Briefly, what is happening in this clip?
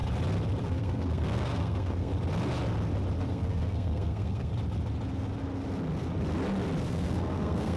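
Drag-race car engines at high revs.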